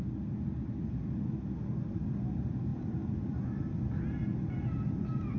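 Steady aircraft cabin noise: a deep, even rumble of engines and airflow, with faint voices coming in about halfway through.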